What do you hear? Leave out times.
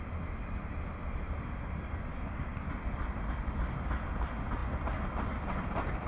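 A long mixed freight train's cars rolling past close by: a loud, steady rumble of steel wheels on rail.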